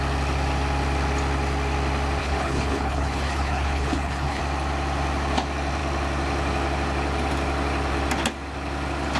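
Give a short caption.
Forestry harvester's diesel engine running steadily as the machine creeps up onto a lowboy trailer.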